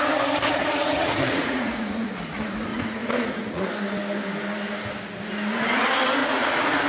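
Race car engine revving hard on a hillclimb, its pitch sagging twice and then climbing again about three-quarters of the way through.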